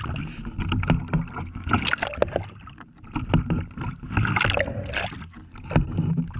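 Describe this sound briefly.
Kayak paddle strokes heard from a camera mounted on the paddle: water splashing and gurgling as the blade dips in and pulls through.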